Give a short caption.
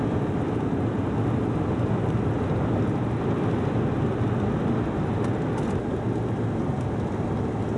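A car driving off and running at speed, heard from inside the cabin.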